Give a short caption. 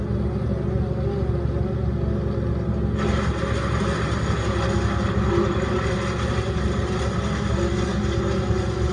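Truck engine running steadily at idle to power a bucket lift's boom.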